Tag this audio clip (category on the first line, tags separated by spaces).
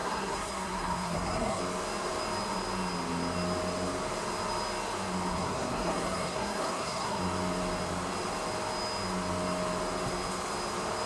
Sound effects > Objects / House appliances
distance home run turn-off turn-on vacuum vacuum-cleaner